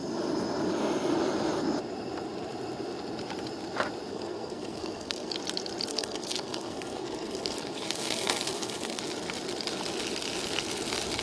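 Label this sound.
camping stove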